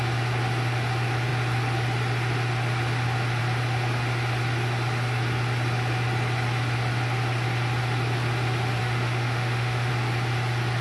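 Steady low mechanical hum with a constant hiss, unchanging throughout.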